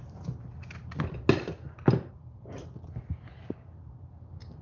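Handling noise: a few sharp knocks and scrapes as things are moved about and set down, the loudest about one and a half and two seconds in.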